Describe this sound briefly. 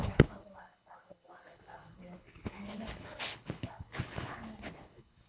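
Handling noise from a phone camera being moved around: a string of sharp knocks and bumps.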